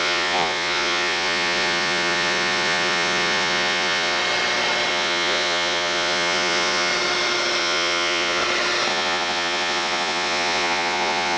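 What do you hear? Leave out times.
Electric hand mixer running steadily at one speed, its two beaters whirring through a thick chocolate and heavy cream truffle mixture in a stainless steel bowl.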